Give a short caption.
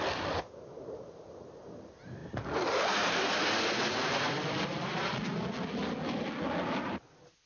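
F-4 Phantom II fighter jet making a fast low pass.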